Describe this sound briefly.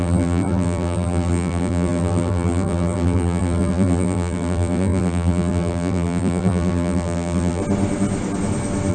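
Ultrasonic cleaning tank running: a steady hiss with several high-pitched tones over a low hum.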